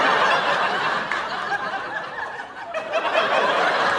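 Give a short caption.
Studio audience laughing.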